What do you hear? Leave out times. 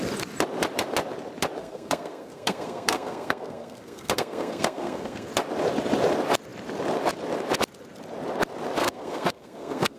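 A chain of mori firecrackers going off.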